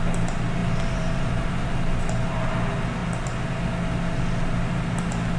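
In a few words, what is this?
computer mouse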